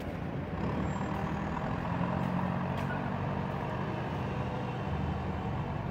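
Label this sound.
backhoe engine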